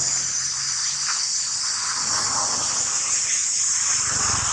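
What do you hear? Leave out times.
A steady high-pitched insect chorus drones without a break.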